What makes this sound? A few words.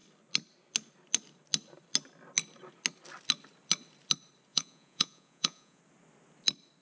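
metal hardware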